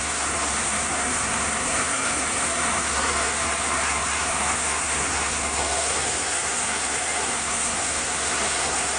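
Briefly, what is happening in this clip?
Tormach PCNC 1100 CNC mill running, its spindle driving a small end mill through brass parts.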